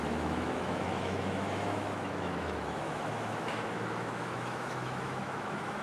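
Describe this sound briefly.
Road traffic: cars and pickup trucks driving past one after another, engines running and tyres on the asphalt, each swelling and fading as it passes.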